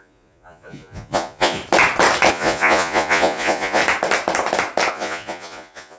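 A small group of people clapping their hands in applause. It starts about one and a half seconds in, is dense at first, then thins out and stops near the end.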